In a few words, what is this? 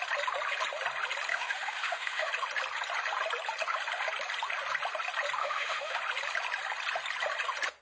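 alarm clock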